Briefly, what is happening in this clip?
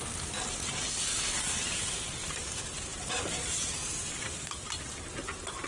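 Wagyu steaks sizzling on a hot griddle plate over a campfire.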